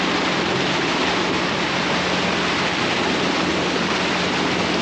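Water rushing and hissing along the hull and wake of a sailboat under way, a steady noise with a faint low hum beneath it.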